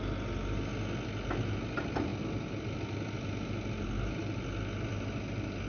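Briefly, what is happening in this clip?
Vimek 870.2 forwarder's diesel engine running steadily while its hydraulic crane works.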